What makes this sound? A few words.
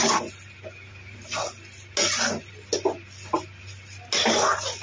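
spatula stirring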